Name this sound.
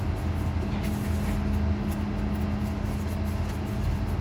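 dough handling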